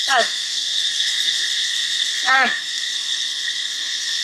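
A steady, high-pitched insect chorus runs throughout. Two short, falling vocal calls stand out, one just after the start and one a little past halfway.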